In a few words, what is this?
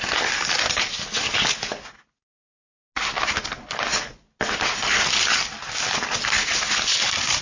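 book pages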